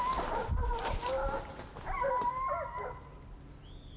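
Several hunting dogs baying together in long, wavering calls that fade away about three seconds in: the pack holding a wild boar at bay.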